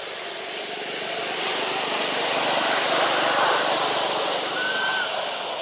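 A vehicle passing by, its noise swelling to a peak midway and fading away, with a short high call about four and a half seconds in.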